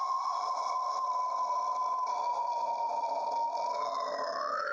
Speech > Solo speech
ryk - scream
recorded at mobil phone
phone, scream, voice